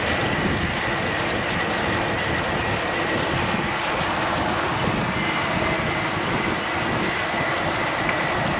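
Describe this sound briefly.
Steady rushing hiss while riding a recumbent trike along a wet path beside an irrigation water cannon spraying over maize: wind on the microphone, tyres on the wet surface and falling spray blend together. A faint, steady high whine runs underneath.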